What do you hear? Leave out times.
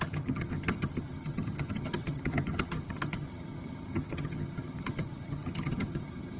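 Typing on a computer keyboard: quick, irregular keystrokes.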